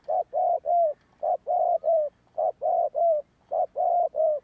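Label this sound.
dove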